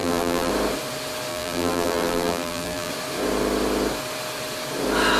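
Inversion table's built-in massage pad running on a pulsing setting: its vibration motor hums in regular bursts just under a second long, about one every 1.6 seconds.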